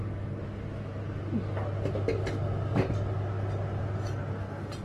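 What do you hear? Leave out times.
Stainless steel cookware clinking and knocking as the lid is set on the soup pot.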